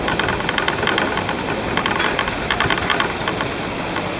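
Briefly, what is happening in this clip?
Ride on a single-seat chairlift: a steady hiss with scattered bursts of light clicking and rattling.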